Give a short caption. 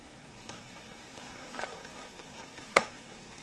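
A cat rubbing and pushing a plastic clamshell box of strawberries across a hardwood floor: scattered light taps and crinkles of the plastic.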